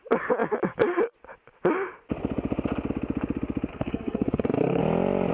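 Single-cylinder dirt bike engine idling, cutting in suddenly a little over one and a half seconds in, with one quick rev near the end that rises and falls in pitch.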